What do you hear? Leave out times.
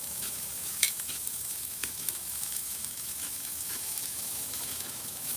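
Pork chops sizzling on the grate of a charcoal grill.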